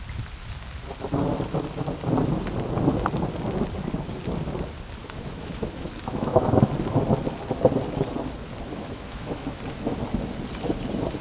Piatkowo district, Marysienki alotments - storm return
storm returns. fine drops of rain disperse over leaves. some heavy drops hit the body of the recorder. thunder lurk in the distance.
Poznań, Poland